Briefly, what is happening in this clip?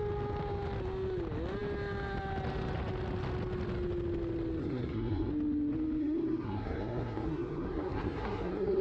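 Race motorcycle engine running hard at high revs, heard from a camera mounted on the bike, over a steady rush of wind. The pitch climbs and eases as the bike accelerates and slows.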